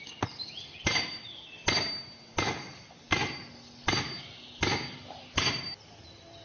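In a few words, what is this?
wood knocking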